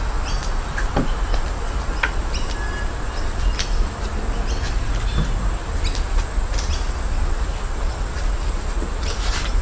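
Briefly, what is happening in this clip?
A steady high-pitched insect drone, with scattered sharp clicks of platform high-heel boots stepping on concrete and wooden steps.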